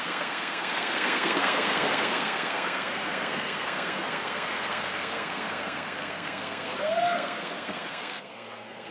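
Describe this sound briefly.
Land Rover Discovery driving through deep water, with water rushing and splashing around the vehicle.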